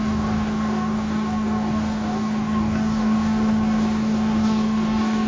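Steady background hum: one low, unchanging drone with a fainter higher tone and a light hiss, and no distinct event.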